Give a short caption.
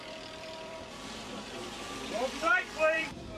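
Open-top tram running on its rails, heard from the top deck, a steady running noise with a faint steady whine.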